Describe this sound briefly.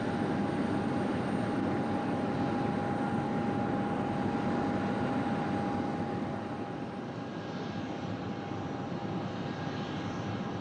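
Boeing 717-200's twin Rolls-Royce BR715 turbofans running, a steady jet noise with a constant whine through it as the airliner moves along the runway.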